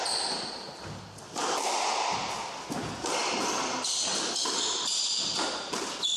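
Squash rally: the ball struck by rackets and smacking off the court walls again and again at an uneven pace, with high squeaks from players' shoes on the hardwood floor between the hits.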